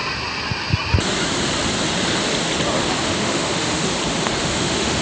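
Steady rushing of the Krka waterfalls. About a second in, after a couple of dull knocks, the rush turns suddenly fuller and brighter and holds steady.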